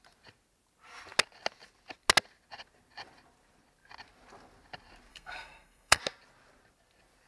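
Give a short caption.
A person crawling through a narrow concrete tunnel over loose timber: scattered sharp knocks and clatters of wood.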